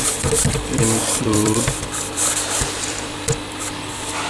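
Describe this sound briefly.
Computer keyboard typing: scattered, irregular key clicks over a faint steady hum.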